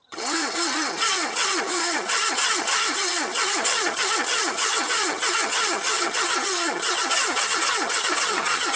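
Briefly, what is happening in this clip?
Starter motor cranking a 1978 Datsun's carbureted engine at length without it catching, a steady unbroken churn. The carburetor's throttle blade is seized and the engine is likely flooded.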